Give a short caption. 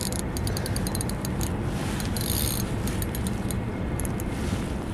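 Steady low rumble and hiss of wind and city background.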